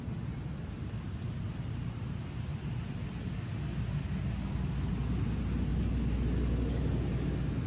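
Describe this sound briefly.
Wind buffeting the camera microphone.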